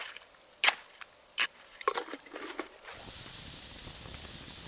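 Four or five sharp clicks and knocks, then a steady hiss from about two and a half seconds in that cuts off suddenly near the end.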